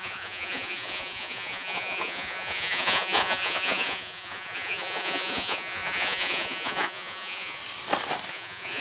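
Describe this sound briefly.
Losi Promoto MX RC motorcycle's electric motor whining and its tyres scrabbling on loose gravel, rising and falling in surges as the throttle is worked.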